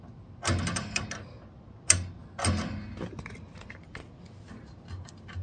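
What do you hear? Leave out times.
Sharp metal clicks and knocks with rustling as a thermocouple and gas valve are handled on an old Burnham gas boiler, during a thermocouple replacement for a pilot that won't stay lit.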